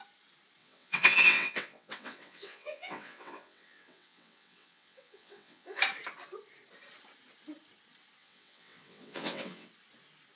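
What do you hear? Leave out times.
Cut potatoes and onions frying in a pan with a faint steady sizzle, broken by several loud bursts of a utensil stirring, scraping and knocking against the pan and plate.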